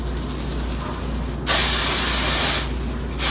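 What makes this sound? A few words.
aerosol spray can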